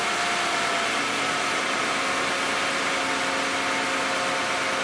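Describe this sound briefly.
2010 Toyota Camry's 2GR-FE 3.5-litre V6 idling steadily after a cold start at 161,500 miles.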